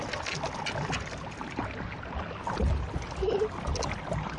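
Water lapping at a boat hull, with many short clicks and knocks as a fishing rod and reel are worked to bring in a fish. A dull thump comes about three seconds in.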